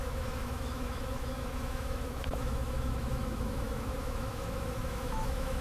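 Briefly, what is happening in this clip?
Steady buzzing hum of a honey bee swarm clustered on a tree branch.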